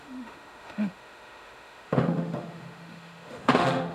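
Steel parts of a Char-Griller Smokin' Pro charcoal smoker's firebox clanking as they are handled. There are three sharp metal clanks that ring on briefly: one about two seconds in, and two close together near the end.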